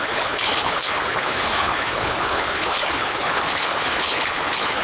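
A knife blade peeling the skin off a raw jicama tuber: short, crisp scraping strokes, about eight of them at irregular intervals, over a steady background hiss.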